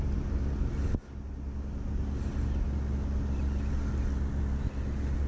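Boat's outboard motor running steadily, a low even hum that briefly drops out about half a second in.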